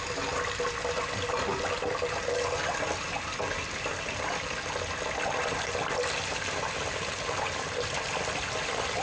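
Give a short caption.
Chopped coconut pieces frying in hot oil in a pot: a steady sizzle with scattered small crackles.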